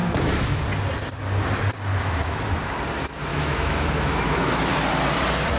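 The BMW M235i's boot lid shutting with one loud thump just after the start, followed by a steady low hum and a few light knocks.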